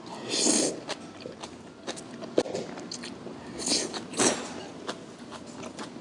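Close mouth sounds of eating spicy braised monkfish with bean sprouts: crunchy chewing with many small clicks, and two louder slurps about a second and about three and a half seconds in.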